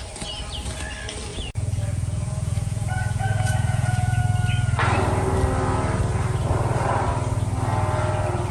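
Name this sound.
rooster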